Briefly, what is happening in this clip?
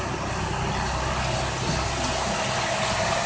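Steady low engine rumble, like a motor vehicle idling, slowly growing louder.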